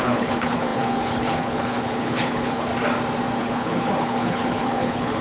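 Steady mechanical hum of air handling, holding two constant tones, with a few faint light clicks.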